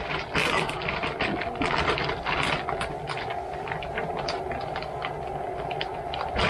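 Plastic zip-top bag crinkling and rustling as a hand pulls pieces of smoked pork out of it, with scattered light ticks and taps, over a faint steady hum. The crinkling gets louder and denser near the end.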